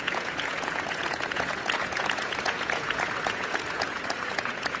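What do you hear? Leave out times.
Large arena audience applauding.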